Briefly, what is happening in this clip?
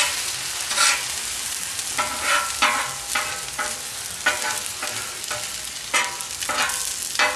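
Eggs and pancakes sizzling on a hot flat-top griddle.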